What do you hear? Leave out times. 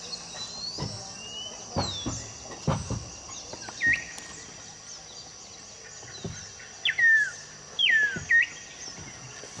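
Tropical rainforest chorus.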